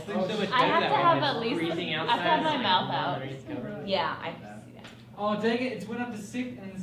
This is students chatting in the ASU CI4860 Audio Documentary class before class begins.